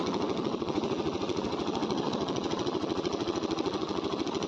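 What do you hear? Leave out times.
Concrete mixer's single-cylinder diesel engine running steadily under load with a rapid, even chugging, the drum turning.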